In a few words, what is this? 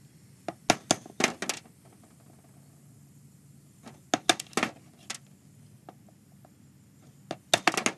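knife on wood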